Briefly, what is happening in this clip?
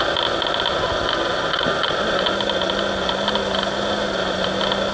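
Electric motor and propeller of a 60-inch Extreme Flight Edge 540 aerobatic RC plane buzzing as it flies, with a low hum that comes and goes as the throttle changes and scattered crackles.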